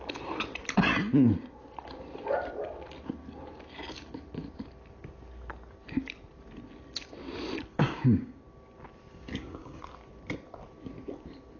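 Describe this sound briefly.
Close-miked chewing of whole-wheat bread with honey, with wet mouth clicks and smacks.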